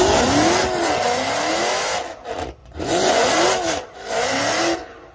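Dodge Charger widebody's V8 revving hard through a burnout with the rear tyres spinning: one long burst, then two shorter ones, the engine pitch rising and falling in each, before it drops away about four and a half seconds in.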